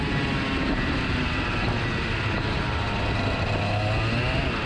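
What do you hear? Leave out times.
Onboard sound of a 125cc two-stroke kart engine running on track, its pitch rising and falling with the throttle.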